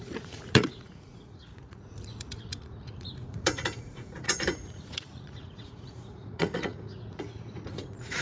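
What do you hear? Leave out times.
Ryobi cordless impact driver with a socket driving bolts through a steel rail into a wooden door.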